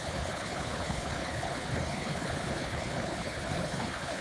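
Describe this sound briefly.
Creek water rushing steadily over a rock ledge in a small cascade, splashing into the pool below.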